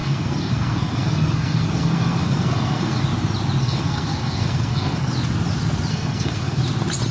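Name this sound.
monkey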